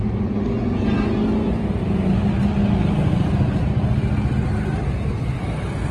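An engine running steadily, a low hum over a rumble. The hum eases off about five seconds in.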